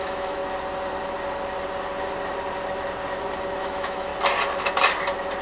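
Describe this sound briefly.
Slide projector's cooling fan humming steadily.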